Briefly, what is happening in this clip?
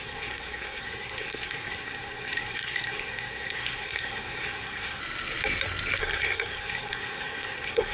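Underwater sound picked up by a GoPro in its waterproof housing on a fishing rig.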